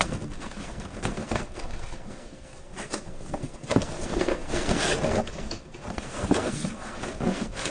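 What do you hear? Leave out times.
Cardboard box and its packaging being handled as a boxed radio is eased out: scraping, rustling and crinkling with scattered sharp knocks and clicks.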